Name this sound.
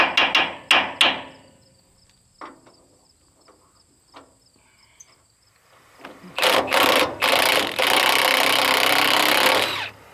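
impact wrench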